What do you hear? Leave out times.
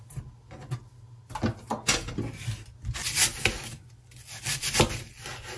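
Chef's knife cutting through an apple on a plastic cutting board.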